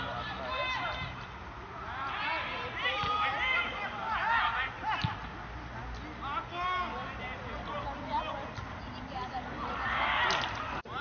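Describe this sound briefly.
Indistinct voices of footballers and spectators calling out across the pitch in short shouts, over a background of crowd chatter.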